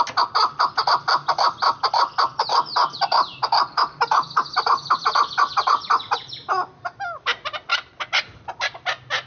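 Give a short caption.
Chukar partridge calling.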